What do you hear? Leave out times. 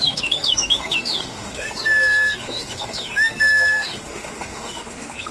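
Kecial kuning (Lombok yellow white-eye) lure recording.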